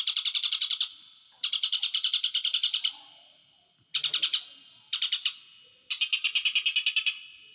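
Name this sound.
songbird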